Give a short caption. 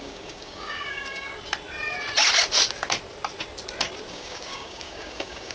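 Scattered clicks and handling noise from a wooden slatted bed base and its strap being worked by hand.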